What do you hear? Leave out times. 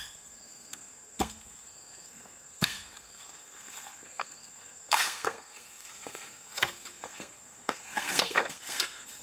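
Insects chirring steadily at a high pitch throughout, overlaid by irregular sharp knocks and clatters, some single and some in quick clusters.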